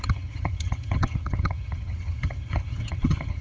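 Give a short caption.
Mountain bike rolling over a bumpy dirt trail: steady low tyre and wind rumble on the camera, broken by frequent sharp knocks and rattles from the bike as it hits bumps.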